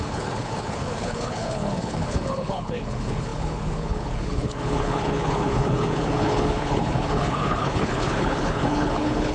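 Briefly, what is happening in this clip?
Tractor engine running steadily under PTO load, driving a broadcast seeder, heard from inside the cab.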